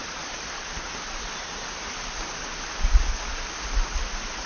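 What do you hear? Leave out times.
Shallow stream running over rocks and stones: a steady, even rush of water.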